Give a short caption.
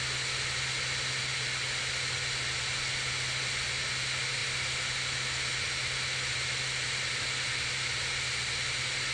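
Cirrus SR22's six-cylinder Continental piston engine and propeller running steadily in flight, a constant drone with a rushing hiss over it.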